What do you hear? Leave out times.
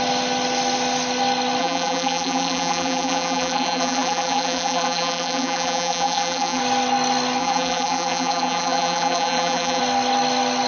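A wood lathe's motor runs with a steady whine while sandpaper rubs against the spinning wooden vase, a rough hiss over the motor tone.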